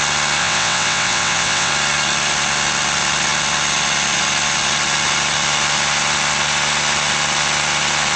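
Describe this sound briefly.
An electric power tool's motor running at a steady speed.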